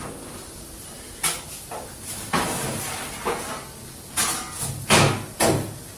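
A handful of short knocks and scrapes, spaced about a second apart, from objects being handled and set down on a kitchen counter.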